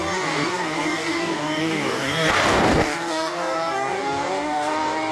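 Two 175 cc stock-class drag-race motorcycles revving up and down at the start line, then accelerating hard away down the strip. A loud half-second rush of noise comes about two and a half seconds in, as they launch.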